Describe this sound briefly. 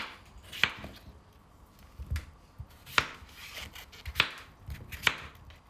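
Kitchen knife cutting peeled raw potatoes into chunks on a wooden cutting board, the blade knocking against the board with each cut.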